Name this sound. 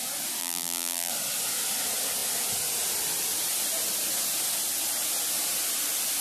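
waterfall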